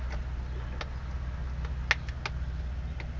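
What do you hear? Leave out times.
Steady low hum of a vehicle engine running.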